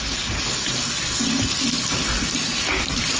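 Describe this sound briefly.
Kitchen faucet running into a stainless steel sink while wet hair bundles are rinsed under the stream, washing the shampoo out. A few sharper splashes or knocks break the steady flow.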